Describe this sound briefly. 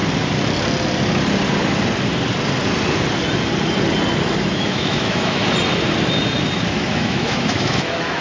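Steady, loud noise of busy street traffic with indistinct voices in the background.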